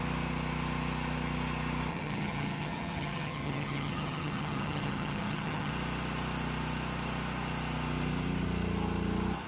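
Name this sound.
generator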